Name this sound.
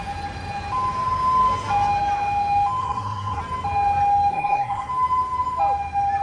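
siren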